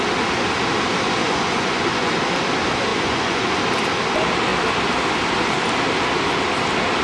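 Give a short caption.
Steady, unbroken rush of waterfalls cascading down travertine cliffs.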